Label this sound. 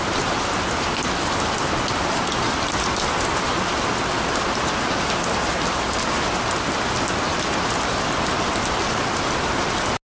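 hiss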